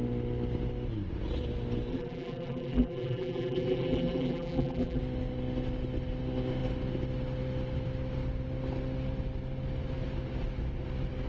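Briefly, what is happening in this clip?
Sport motorcycle engine running steadily at highway cruising speed, heard from on the bike.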